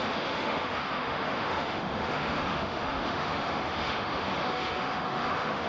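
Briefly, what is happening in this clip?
US Coast Guard MH-65 Dolphin (Eurocopter AS365 Dauphin variant), a twin-engined helicopter with its rotors turning close by. It makes a loud, steady whine with several held tones over dense rotor and engine noise.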